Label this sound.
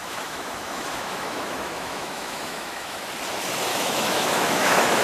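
sea water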